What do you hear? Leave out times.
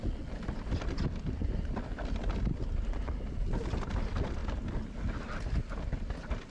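Mountain bike ridden over a dirt trail: wind buffeting the camera microphone, tyres rolling on loose dirt, and frequent clicks and rattles from the bike over bumps.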